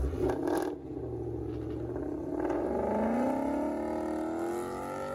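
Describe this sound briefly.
Supercharged V8 of a Dodge Challenger Hellcat Redeye running loud, revving and accelerating, its pitch rising and falling in repeated sweeps.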